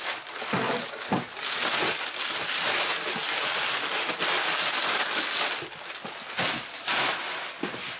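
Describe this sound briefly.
Plastic bubble wrap and stretch-wrap film crinkling and rustling in irregular bursts as they are pulled and handled.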